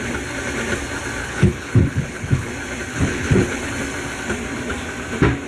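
KitchenAid Classic tilt-head stand mixer running steadily, its beater working batter in the steel bowl, with several dull low thumps scattered through.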